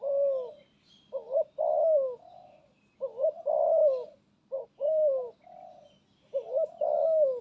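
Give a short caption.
Spotted dove cooing over and over, its deep notes coming in short groups with brief pauses.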